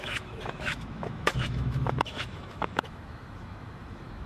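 Stunt scooter riding on concrete: wheels rolling with a low rumble through the middle, and a series of sharp clacks as the scooter hits, slides on and lands off a ledge.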